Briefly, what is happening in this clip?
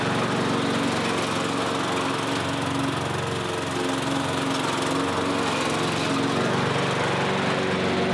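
Victa petrol push mower's engine running steadily under mowing, its level rising and falling as the mower moves about.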